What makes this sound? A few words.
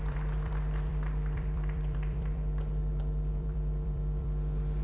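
applause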